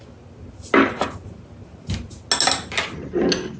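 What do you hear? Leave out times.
Ceramic cup, saucer and plate being set down and shifted on a table.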